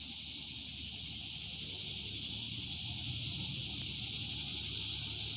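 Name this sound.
hiss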